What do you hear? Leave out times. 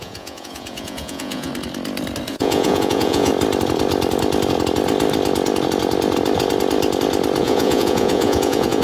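Chainsaw cutting into a tree limb.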